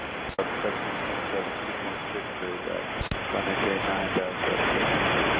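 Air traffic control radio feed: a steady static hiss with a faint, unintelligible voice transmission under it, broken by two sharp clicks, one near the start and one about halfway through.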